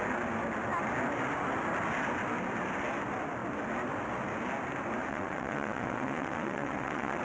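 Several Formula 5000 racing cars' 5-litre V8 engines running together, a dense steady noise in which no single engine stands out.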